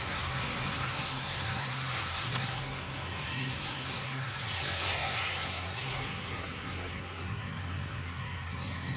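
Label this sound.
tractor engine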